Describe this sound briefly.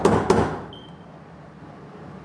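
Hammer driving 6-penny galvanized finish nails into pine boards.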